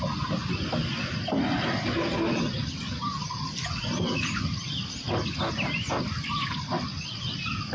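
Outdoor dawn ambience by still water: many birds chirping over a steady high insect drone, with a few soft knocks.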